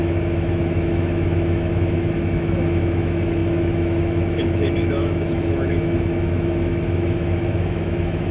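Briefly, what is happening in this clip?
Truck engine running steadily at cruising speed, heard from inside the cab, with a steady drone and tyre noise from the gravel road.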